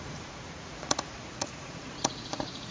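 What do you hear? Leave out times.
Brown bear sitting in a pond and moving its paws in the water: a scattered series of short, sharp splashes and drips, over a steady low background rumble.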